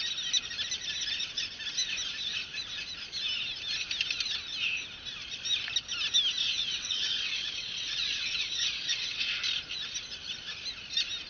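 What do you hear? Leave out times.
Common tern colony calling: many terns at once, a continuous dense chorus of short, overlapping calls with no pause.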